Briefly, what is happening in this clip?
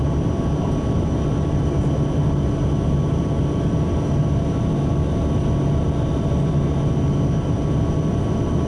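Cabin noise inside a 2003 New Flyer DE40LF diesel-electric hybrid bus under way: its Cummins ISB diesel and Allison EP40 hybrid drive run steadily over road rumble, with a few constant held tones.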